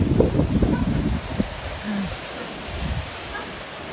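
Wind rumbling on the microphone and rustling movement through dune grass for the first second and a half, then a steady wash of lake surf. A neighbouring dog barks faintly in the distance about two seconds in.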